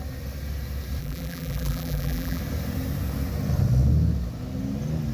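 Lifted Suzuki Jimny on large off-road tyres driving past on gravel. Its engine note bends up and down and is loudest as it passes close, about three and a half seconds in.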